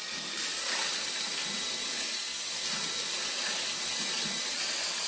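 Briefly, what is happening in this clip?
Electric drill at its lowest speed spinning a cylinder hone inside a Briggs & Stratton 11 hp engine cylinder, the oiled stones grinding against the cylinder wall.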